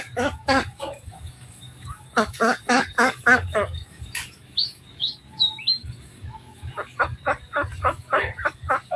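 Ducks quacking in three quick runs of calls, several quacks a second. In the lull about halfway through come a few thin, high, falling peeps.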